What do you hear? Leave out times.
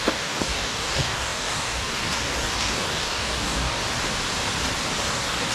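Waterfall: a steady rush of falling water that slowly grows louder.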